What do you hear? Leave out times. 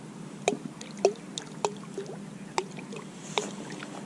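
Boilies thrown by hand plopping into the water one after another, about twenty short plops at irregular intervals.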